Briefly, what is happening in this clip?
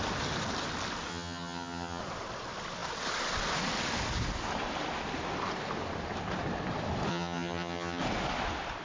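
Small sea waves breaking and washing up a pebble beach.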